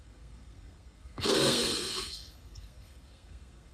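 One loud, breathy vocal outburst from a woman, muffled behind the hands held over her mouth, about one and a half seconds in, fading away over about a second.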